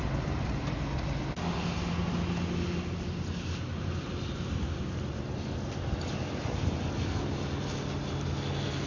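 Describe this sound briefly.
Motor vehicle sound: a motor scooter and traffic on the road alongside, heard as a steady low engine hum.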